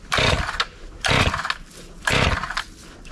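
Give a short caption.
Gas chainsaw being pull-started: three short pulls that don't catch.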